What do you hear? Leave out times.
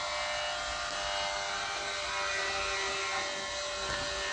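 A faint, steady hum made of several held tones, without a break.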